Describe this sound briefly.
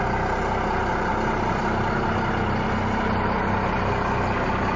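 First-generation Dodge Ram 250 pickup's engine running as the truck backs out and drives off.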